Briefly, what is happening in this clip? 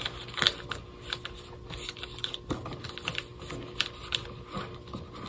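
Origami paper being folded by hand: irregular crisp clicks and crinkles as creases are pressed and flaps are shaped, with soft rustling between them.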